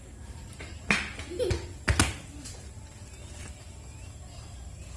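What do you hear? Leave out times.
A few sharp clicks and knocks over a faint low background hum.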